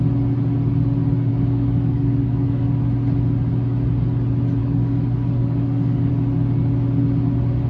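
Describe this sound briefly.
Steady low mechanical hum, even in level throughout.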